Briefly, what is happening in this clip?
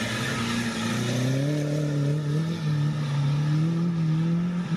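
Off-road 4x4's engine revving up and down as it is driven over the dirt course.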